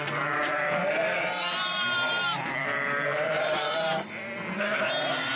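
A flock of ewes and young lambs bleating, many calls overlapping with hardly a gap between them.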